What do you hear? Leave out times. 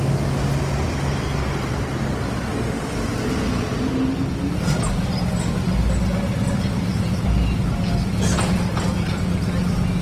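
Car engines in street traffic.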